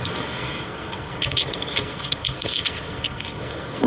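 A quick run of small, sharp metallic clicks and ticks as a steel pick works a seal ring onto a hydraulic cylinder piston, followed about four seconds in by a single louder, duller knock.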